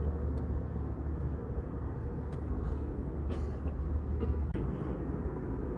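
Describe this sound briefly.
Airliner cabin noise in flight.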